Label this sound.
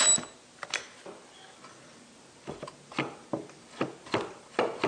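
power drill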